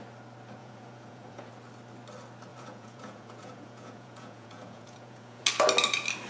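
Hands working at the engine around the turbocharger: faint ticks and small handling noises, then a burst of metal clinking and clattering near the end, as metal parts and fittings are handled.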